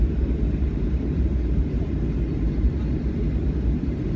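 Steady low rumble inside the cabin of a Boeing 737 jet airliner taxiing after landing: engine noise and the rolling of the wheels over the taxiway.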